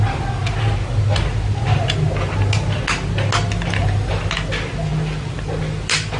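Small clicks and taps of a screwdriver and the plastic shell of a computer mouse being handled during disassembly, with one sharp plastic click a little after five and a half seconds in, over a faint low hum.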